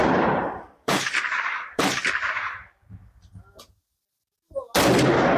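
AR-15-style rifle firing single aimed shots, four in all: one right at the start, two more about a second apart, and a fourth about three seconds later. Each is a sharp crack followed by a fading echo.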